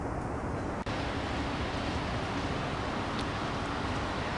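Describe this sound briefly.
Steady city street traffic noise, a dense low rumble of vehicles.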